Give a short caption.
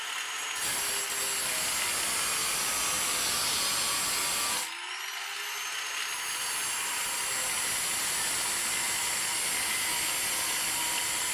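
A hand-held power tool running under load, with a hissing, grinding edge.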